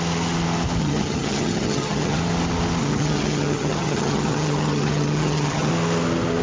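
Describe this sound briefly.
Petrol push lawn mower engine running steadily at a constant speed.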